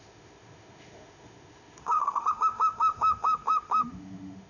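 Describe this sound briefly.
Zebra dove (perkutut) cooing: about a dozen short phrases, each a quick run of staccato coos.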